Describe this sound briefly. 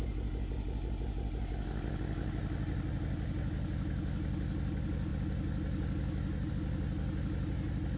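2012 Mercedes E63 AMG's twin-turbo V8, with aftermarket downpipes, X-pipe and exhaust cutouts, idling steadily.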